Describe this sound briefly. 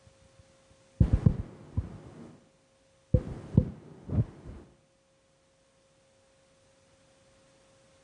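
A faint, steady mid-pitched electrical tone.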